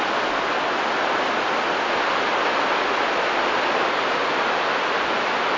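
Steady rush of fast-flowing river water, an even unbroken noise.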